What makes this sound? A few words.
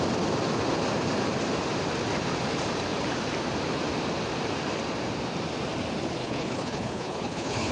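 surf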